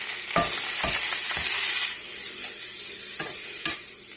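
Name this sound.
frying food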